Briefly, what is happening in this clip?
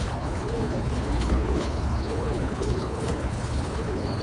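Domestic pigeons cooing repeatedly in a loft, low rolling calls, with a few sharp clicks in between.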